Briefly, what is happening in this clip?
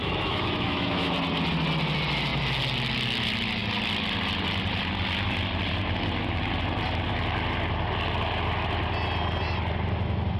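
Piston aero engines of a Spitfire PR XIX (Rolls-Royce Griffon V-12) and a P-51D Mustang (Packard Merlin V-12) flying past.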